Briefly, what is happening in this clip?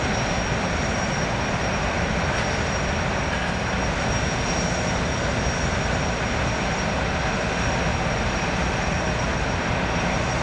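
A high-speed jetfoil's gas turbine engines running steadily alongside the pier: an even, loud rush with a thin, steady high whine.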